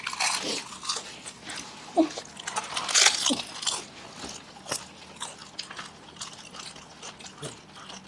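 Close-up crunching and chewing of fuchka (pani puri): crisp hollow puri shells cracking between the teeth, then wet chewing, in irregular bites. The loudest crunches come right at the start and again about one and a half seconds in.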